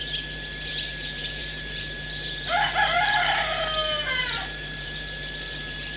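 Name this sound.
rooster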